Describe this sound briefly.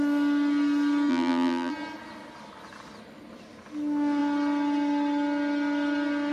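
WAG-9HC electric locomotive sounding its air horn: two long, steady blasts.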